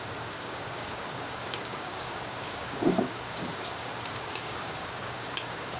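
A metal spoon clicking faintly against a plate a few times over a steady hiss, with one brief low sound about three seconds in.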